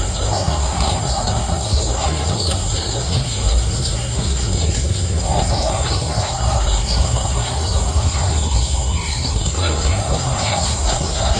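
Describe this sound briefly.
Outdoor ambience of many birds chirping in quick short calls over a steady high insect drone and a low rumble.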